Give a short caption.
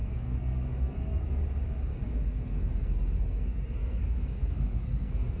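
A car's engine and tyres on wet asphalt, heard from inside the cabin: a steady low rumble that rises and falls with speed and eases briefly as the car slows.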